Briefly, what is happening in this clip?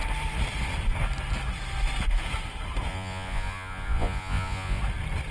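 Moving boat at sea: steady wind rumble on the microphone and water rushing in the wake.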